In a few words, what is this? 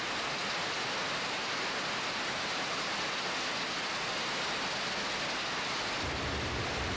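rain, forge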